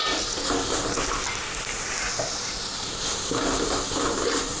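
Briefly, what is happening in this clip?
Slotted metal spatula scraping and clinking against a metal pan while stir-frying chopped chicken, scrambled egg and vegetables over a high flame, with a faint sizzle underneath.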